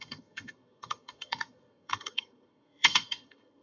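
Typing on a computer keyboard: quick runs of keystrokes in about five short bursts, with brief pauses between them.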